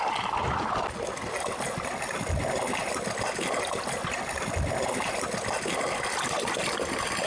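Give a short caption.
Water sloshing and splashing in a large aluminium pot as fish steaks are washed by hand.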